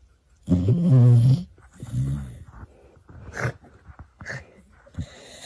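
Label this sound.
cat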